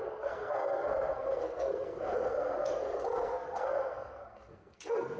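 Dogs barking without pause in a steady din that fades away about four seconds in, then a sudden loud burst just before the end.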